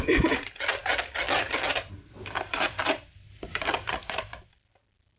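Wire balloon whisk beating thin kue cubit batter in a plastic bowl: quick, wet scraping strokes in three runs with short pauses between them, and a couple of dull knocks near the start. The whisking stops about four and a half seconds in.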